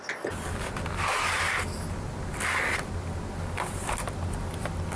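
A boxed set of Mungyo oil pastels being handled: two brief sliding swishes, then a couple of light clicks.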